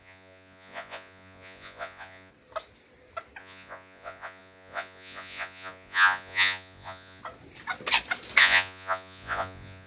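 Hens clucking in short, irregular notes, with louder calls about six and eight seconds in.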